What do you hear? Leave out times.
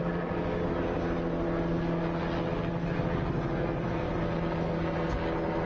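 Steady mechanical drone with a constant low hum, like an engine running without change.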